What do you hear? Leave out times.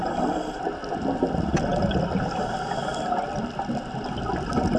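Scuba regulator breathing heard underwater.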